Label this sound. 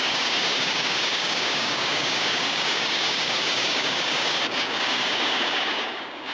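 waterfall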